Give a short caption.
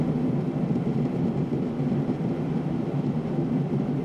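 Steady cabin noise of a jet airliner in flight, heard from a window seat.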